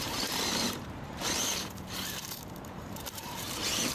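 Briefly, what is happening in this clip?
Traxxas TRX-4 Sport RC crawler driving over a curb and dirt: its electric motor and gears whining while the tyres scrabble over dirt and concrete.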